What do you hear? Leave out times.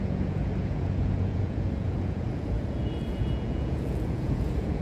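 Steady low outdoor street rumble with no words.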